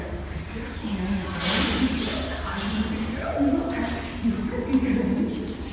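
Indistinct voices in a large echoing hall, with a few light taps or footfalls, the sharpest about four and a half seconds in.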